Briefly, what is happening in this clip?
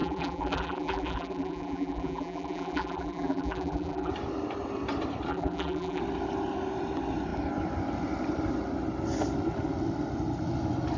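Kobelco SK120-3 long-reach excavator's diesel engine running steadily under hydraulic load as it swings and lifts a bucket of mud.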